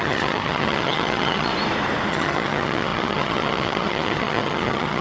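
Steady, even rush of flowing water from the waterfall and creek.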